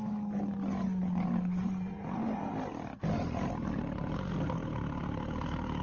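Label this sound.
big cat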